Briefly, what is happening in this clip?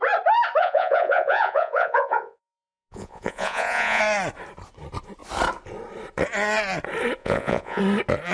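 Spotted hyena giggling: long runs of rapid, high, rising-and-falling yelping notes in separate bouts with short pauses between them.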